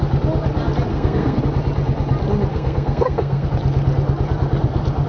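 Suzuki Raider 150R's single-cylinder four-stroke engine idling steadily in neutral, a quick even putter, with a child's voice briefly about three seconds in.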